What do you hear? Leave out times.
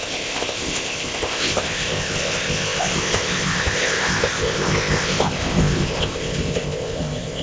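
A steady motor hum under rough running noise.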